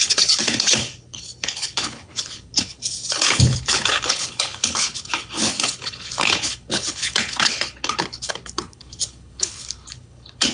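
3D-printed plastic parts being worked and forced together by hand: irregular scraping, clicking and crunching, with a heavier knock a little under three and a half seconds in.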